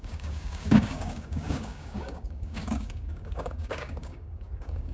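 Cardboard toy boxes being handled and shifted about, rustling with a few scattered knocks, the sharpest one about a second in.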